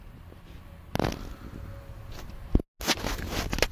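Rustling, crackling handling noise, like packaging being handled, starting suddenly about a second in. It breaks off in a moment of dead silence near the three-second mark, then the rustling resumes.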